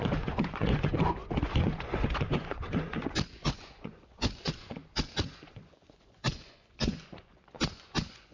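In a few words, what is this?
gunfire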